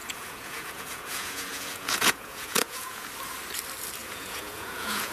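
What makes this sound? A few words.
stones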